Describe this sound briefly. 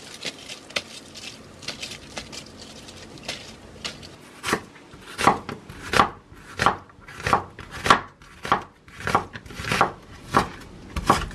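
Chef's knife slicing an onion on a wooden cutting board.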